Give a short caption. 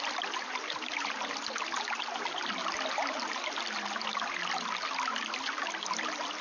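Steady trickling, running water, like a small stream, with no breaks or changes. It is the masking bed of a subliminal affirmations track; the affirmations meant to lie beneath it are not heard as words.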